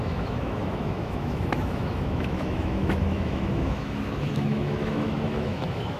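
Outdoor ambience at an open site: a steady low rumble, with a couple of faint clicks and faint distant tones near the middle.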